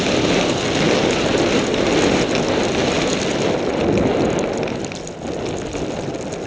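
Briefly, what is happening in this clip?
Skis running through deep powder snow, with wind rushing over the camera's microphone as a steady hiss.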